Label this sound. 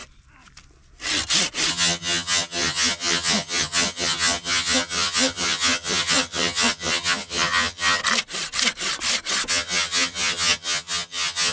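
rasping strokes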